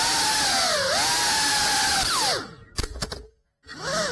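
GEPRC Cinelog 35 cinewhoop drone's brushless motors whining with small dips in pitch as the throttle moves. About two seconds in the whine winds down steeply, with a few sharp knocks as the drone comes down, then a moment of silence. A short rising-and-falling blip of the motors follows near the end.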